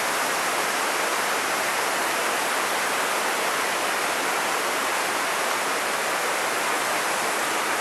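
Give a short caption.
Buna river water rushing steadily, a constant even hiss.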